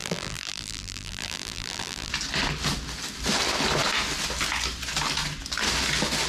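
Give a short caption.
Plastic food wrappers and packaging crinkling and rustling as packaged sweets are handled, with irregular sharp taps and clicks.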